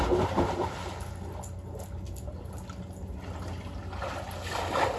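Swimming-pool water splashing and lapping as a person dives in and swims, a little louder near the end.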